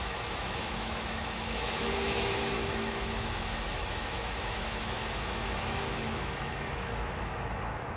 Hastedter Osterdeich, Bremen, Germany - Metal enclosure
Recording the sounds from a contact microphone on a metal enclosure, picking up the reverb of water flowing through the channels of a hydroelectric power plant.